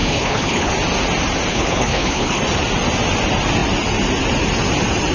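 Steady rush of fast-flowing river water pouring through a dam, an even, unbroken noise.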